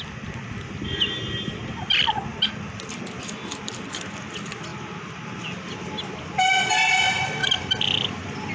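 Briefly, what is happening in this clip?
Chickens pecking cooked rice from a steel bowl: short, scattered ticks of beaks against the rice and metal over a low background rumble.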